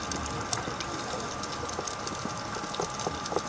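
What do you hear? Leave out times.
Scuba diver's regulator breathing underwater.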